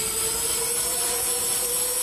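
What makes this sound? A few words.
ducted fan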